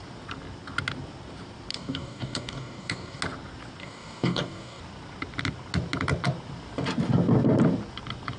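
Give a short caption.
Sharp clicks and taps of hard plastic parts and a screwdriver on the small screws of a GFCI plug housing, coming singly and in quick clusters.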